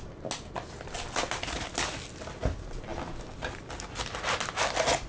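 Trading-card pack wrappers crinkling in irregular crackles and clicks as hands pull packs from an opened hobby box.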